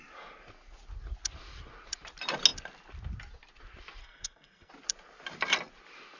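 Boots crunching and clicking over loose talus, stones clinking and shifting underfoot at an irregular pace, with two louder scrambling clatters about two and a half and five and a half seconds in. Low rumbles come and go beneath.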